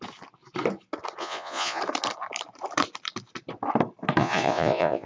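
A cardboard trading-card box being handled and opened by hand, with its wrapped packs taken out: irregular cardboard scraping and tapping mixed with crinkling packaging.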